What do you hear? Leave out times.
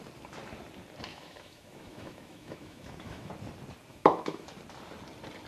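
Wire whisk stirring grated cheese into a thick sauce in a skillet: soft scraping and light taps against the pan, with a couple of sharper knocks.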